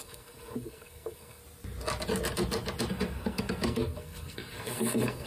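Sandpaper strip pulled through the joint between a guitar's neck heel and body, scratchy rubbing strokes with a low knock through the hollow body, starting about one and a half seconds in and going for about two seconds, then a shorter scrape and a handling bump near the end. It is sanding the heel of a 1951 Kay K10 acoustic to reset the neck angle.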